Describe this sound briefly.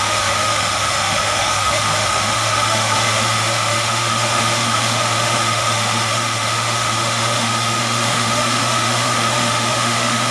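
Yamaha/Mariner 6E9 40 HP two-stroke outboard running steadily with its propeller throwing water.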